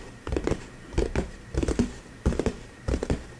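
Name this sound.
cardboard box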